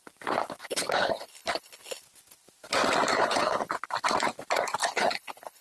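Painting tools handled off-frame: irregular scraping, rattling and clicking, with a longer, busier stretch of it about two and a half seconds in.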